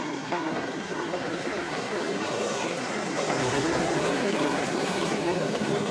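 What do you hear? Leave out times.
Keihan Ishiyama-Sakamoto Line tram running on street track toward the listener and past. It grows steadily louder.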